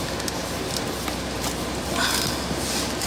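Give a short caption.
Light, scattered clicks and taps of a scissors blade and a small glue bottle being handled, over a steady background hiss.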